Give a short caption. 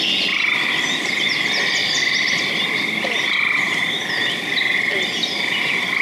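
Frog chorus in a spring marsh.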